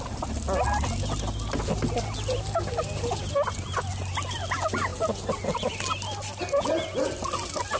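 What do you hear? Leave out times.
A flock of free-range chickens clucking and calling over one another.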